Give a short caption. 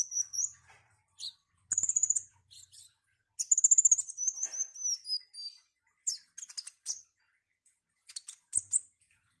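Caged male kolibri ninja sunbird singing lively: a dense run of short, high, thin chirps and twittering phrases.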